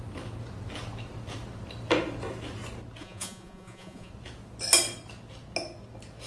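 A metal spoon clinks sharply against a ceramic bowl about four and a half seconds in, among soft eating sounds and small clicks of tableware, over a low steady hum.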